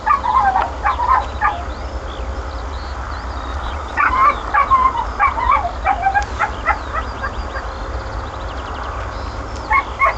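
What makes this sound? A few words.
dog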